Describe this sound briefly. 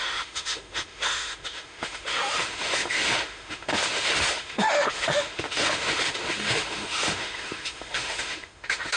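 Rustling and handling noises: fabric rustling and a cord being handled and fixed up under a tent roof, with scattered short clicks.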